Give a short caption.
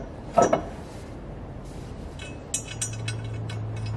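Metal-on-metal clinks and knocks as an exhaust manifold and hand tools are handled and fitted in an engine bay.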